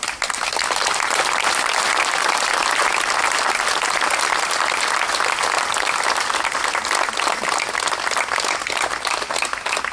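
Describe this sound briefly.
Crowd applauding.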